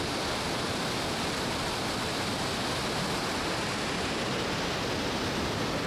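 Mountain river raging: a loud, steady rush of water.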